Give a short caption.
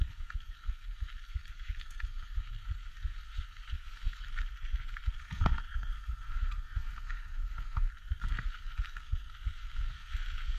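A 1990 Peugeot Hurricane rigid mountain bike riding fast over a dirt trail: steady wind rumble on the microphone and tyre noise on loose dirt, with a few sharp knocks and rattles as the unsuspended bike hits bumps.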